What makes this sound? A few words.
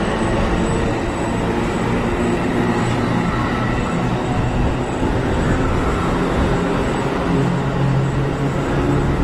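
passenger train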